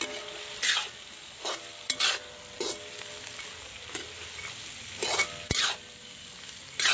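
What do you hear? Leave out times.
Moringa seeds, onion, tomato and dried red chillies sizzling in hot oil in a kadai.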